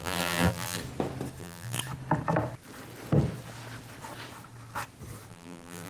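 Workshop handling sounds: a wooden fence board slid into place on a sled base, then a few light clicks and a sharp knock as bar clamps are fitted and tightened onto it.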